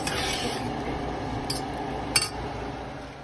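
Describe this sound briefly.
Metal spoon stirring macaroni and cheese in a stainless steel saucepan, scraping through the pasta, with a few sharp clinks of spoon on pan.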